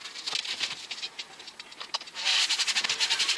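Sped-up time-lapse audio of plasterboard being fixed to a ceiling: a chatter of quick high clicks, sparse at first and then a dense, rapid run that is loudest near the end.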